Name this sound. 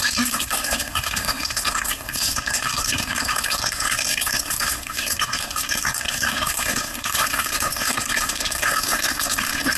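liquid pouring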